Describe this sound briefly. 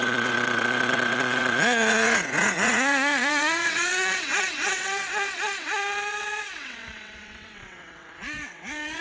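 Nitro engine of an HPI Racing Monster ATV (RC quad built on the Savage 25) idling steadily.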